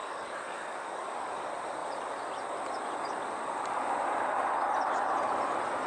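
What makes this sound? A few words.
wind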